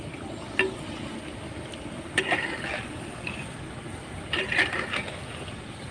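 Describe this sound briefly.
Spinach pakoras frying in hot oil in a clay karahi, a steady sizzle.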